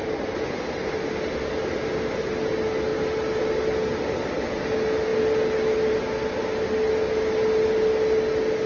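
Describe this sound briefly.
Turbo Dry blowers of a Christ Vitesse car wash running at the drying stage: a steady, loud rush of air with a humming fan tone.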